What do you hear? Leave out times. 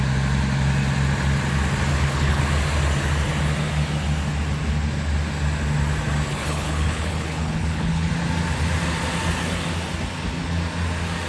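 JR Central KiHa 75 four-car diesel multiple unit idling at the platform.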